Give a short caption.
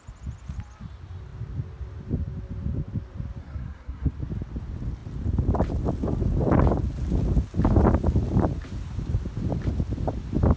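Wind gusting through a mountain valley and buffeting the microphone.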